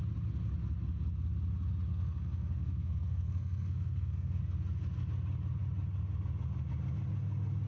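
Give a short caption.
Multi-unit diesel locomotive consist, including a GE WDG-4G, passing close by at the head of a freight train.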